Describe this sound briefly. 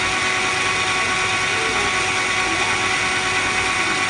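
Metal lathe running with the carriage power feed engaged, the tool taking a light finishing cut of about five thousandths toward a shoulder on the part. A steady whine of motor and gearing with an even cutting hiss, unchanging throughout.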